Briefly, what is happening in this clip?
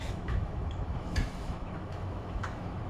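Chopsticks and a spoon clicking and clinking against a ceramic bowl of phở as a man eats.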